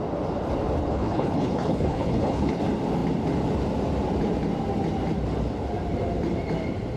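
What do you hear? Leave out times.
Keisei 3000 series electric train pulling into the platform: a loud rumble of wheels on the rails, with the traction motors' whine falling in pitch as it brakes.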